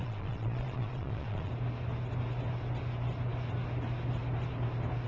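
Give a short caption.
A steady low hum over a constant rushing noise, unchanging throughout, with no distinct strokes or impacts.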